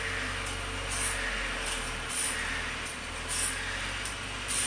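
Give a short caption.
Sawmill machinery running steadily: a low engine hum under a constant tone.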